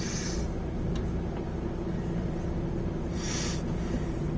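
Steady diesel engine hum inside the cab of a MAN TGX semi-truck driving at low speed. Two short hisses stand out, one at the start and one about three and a half seconds in.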